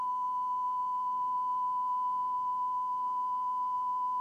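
A steady 1,000 Hz test tone, recorded on a Pioneer reel-to-reel tape deck and played back unprocessed with the deck's wow and flutter still in it. It cuts off suddenly at the end.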